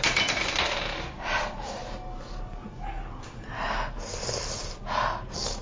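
A brief metallic clatter with ringing right at the start, like something small and metal being knocked or dropped. It is followed by a woman's heavy, pained breathing, several hard breaths and gasps, from the burn of a Carolina Reaper pepper.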